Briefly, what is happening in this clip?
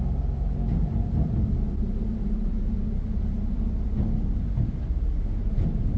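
Harbour ferry's diesel engine running steadily under way, a loud low drone heard from the open deck.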